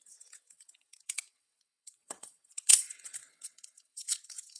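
Trading cards and a foil pack wrapper being handled: scattered sharp clicks and light crinkling, with a duller knock a little past two seconds in and the loudest sharp snap about three seconds in.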